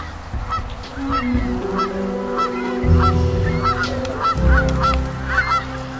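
A flock of geese honking over and over, about three calls a second, with wind rumbling on the microphone now and then beneath them.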